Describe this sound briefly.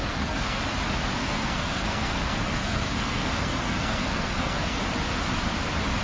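Waterfall pouring: a steady, even rush of water.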